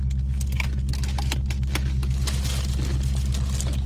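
Steady low hum inside a car, with scattered light clicks and crinkling rustles from cups and containers being handled.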